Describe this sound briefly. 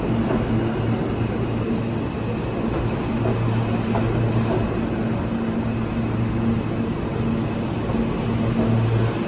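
R160 subway train running through the station: a steady rumble of wheels and motors with a low hum.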